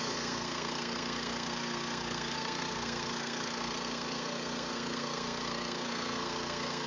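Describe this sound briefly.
Pressure washer running steadily while its spray wand blasts a concrete wall: a steady engine drone with a fast low pulsing under the hiss of the water jet.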